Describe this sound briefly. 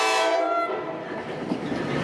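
Commuter train's multi-chime air horn sounding three long blasts, each starting sharply. After the third blast the train rumbles past, its wheels clattering on the rails.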